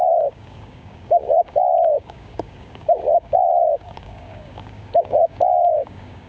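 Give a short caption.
Spotted dove cooing.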